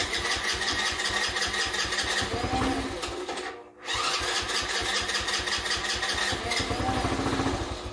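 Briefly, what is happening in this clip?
Electric starter cranking the 2007 Redcat 90cc ATV's engine in three long bouts with short pauses between them. The cranking changes sound, which the owner puts down to the battery.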